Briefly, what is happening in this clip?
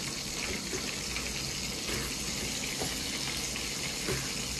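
Coated bombil (Bombay duck) fish sizzling steadily in hot frying oil, with a few faint clicks.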